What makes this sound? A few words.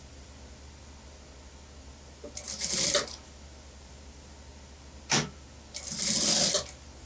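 sewing machine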